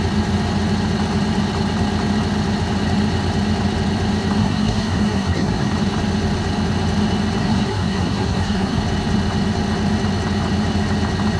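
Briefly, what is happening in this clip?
Bus engine idling steadily.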